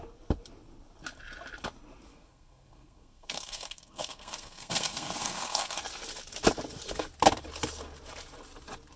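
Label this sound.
plastic bag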